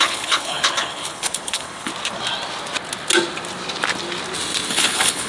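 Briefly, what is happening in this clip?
Burning lump charcoal tipped out of a metal chimney starter onto concrete, clattering and crackling as the hot pieces land.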